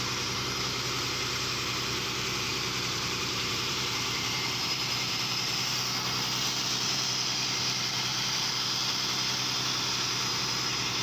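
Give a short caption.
Fishing boat's engine running steadily at an unchanging speed, one even drone throughout.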